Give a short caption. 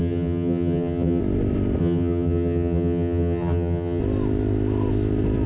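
Small dirt bike's engine running steadily at an even cruising speed, close to the microphone.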